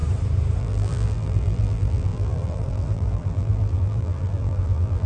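Steady low vehicle rumble with a faint even hiss over it.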